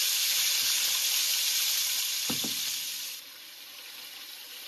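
Chopped tomatoes sizzling loudly in hot oil in a frying pan with sautéed onions, just added, with two quick knocks of a wooden spoon on the pan about two and a half seconds in. The sizzle drops suddenly to a quieter hiss about three and a half seconds in.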